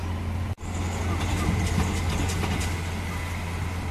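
Diesel engine of a loaded Mitsubishi Canter dump truck running steadily in a river crossing, heard at a distance as a low hum. The sound cuts out briefly just before a second in, then resumes.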